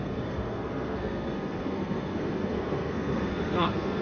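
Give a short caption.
Steady train-station platform ambience.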